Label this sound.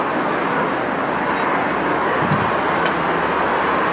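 traffic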